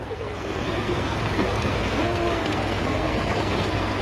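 Shallow river running over stones, a steady rushing of water heard close to the surface.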